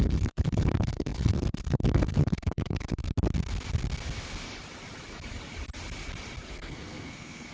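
Hurricane wind gusting hard against a trail camera's microphone, a low rumbling roar with brief dropouts. The gusts are strongest in the first few seconds, ease off in the middle, and build again near the end.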